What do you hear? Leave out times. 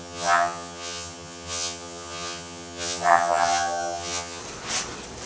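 A dog barking faintly.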